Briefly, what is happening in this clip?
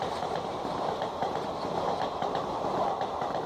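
WDM3A diesel locomotive with its superfast express train passing at speed.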